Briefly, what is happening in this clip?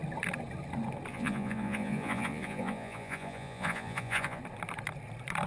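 Scuba breathing heard underwater through a camera housing.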